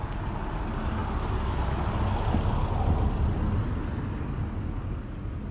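A road vehicle passing close by: its engine and tyre noise swells to a peak about halfway through, then fades away.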